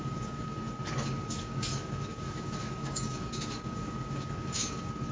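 Soft rustling and a few light, scattered clicks of handling as a baby sock is worked onto a silicone reborn doll's foot, over a faint steady high whine.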